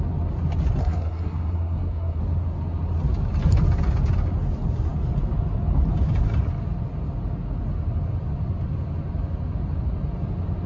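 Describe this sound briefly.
In-cab drone of a 2012 Toyota Tundra with the 5.7-litre V8 cruising on a winter road: a steady low mix of engine and tyre noise on snow tyres.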